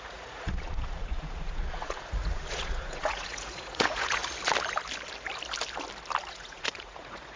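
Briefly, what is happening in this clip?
Creek water running over shallow riffles, a steady rushing hiss.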